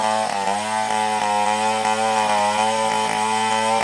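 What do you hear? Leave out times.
Stihl chainsaw running at high revs, sawing a coconut palm log lengthwise into beams.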